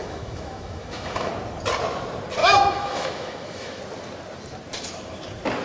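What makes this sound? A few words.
weightlifting hall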